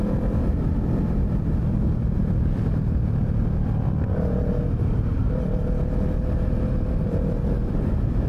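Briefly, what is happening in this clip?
Kawasaki Z650 parallel-twin engine running steadily at cruising speed.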